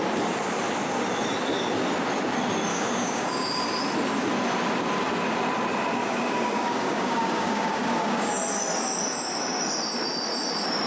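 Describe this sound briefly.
Korail Line 1 electric multiple unit rolling along the platform and slowing.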